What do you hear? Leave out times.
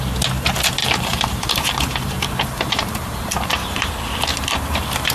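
Plastic biohazard specimen bag crinkling as fingers fumble at opening it: a run of irregular small crackles and clicks.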